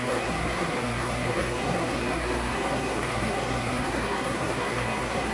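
HP ProLiant ML350 G5 server running with its array rebuilding: a steady whir of cooling fans and drives with a faint steady whine in it, over an uneven low flutter.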